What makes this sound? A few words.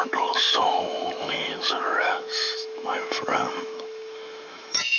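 tuning fork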